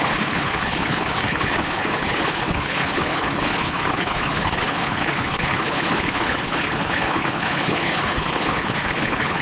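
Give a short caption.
British Rail Class 14 diesel-hydraulic locomotive's Paxman Ventura diesel engine running steadily as the locomotive travels along the line, heard close up from the cab beside the engine bonnet, with the low rumble of the running gear underneath.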